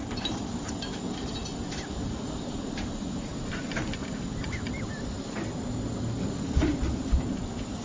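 Insects droning steadily at one high pitch, with scattered small clicks and a couple of soft thumps about six and a half seconds in.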